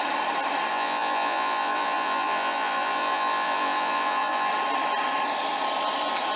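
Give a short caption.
Lathe running steadily at full speed while a turning tool cuts down an Alumilite resin pen blank, a constant whine over a hiss.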